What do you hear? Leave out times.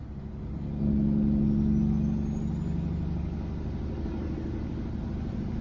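Straight-piped Kenworth semi truck's diesel engine accelerating hard up through the gears, with a thin high whistle that climbs through each gear and drops away at every shift.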